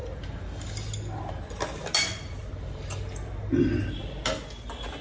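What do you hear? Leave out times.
Eating utensils clinking against bowls and a wok of hotpot.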